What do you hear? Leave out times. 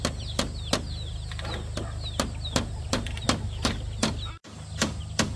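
Chicks peeping: a series of short, high, falling chirps over a steady background hum. Later come quick runs of sharp knocks, and the sound drops out abruptly several times at edit cuts.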